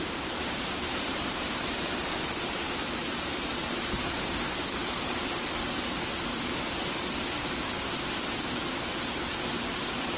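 Thunderstorm downpour: heavy rain falling almost straight down, a steady, even hiss.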